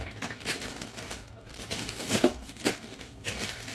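Clear plastic bag crinkling as it is handled, in short, faint, intermittent rustles.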